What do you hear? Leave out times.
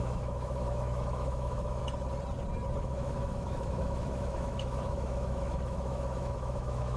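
Diesel engines of JCB 3DX backhoe loaders running at working speed as a backhoe digs and loads soil into a tipper truck, with a steady mechanical whine above the engine note.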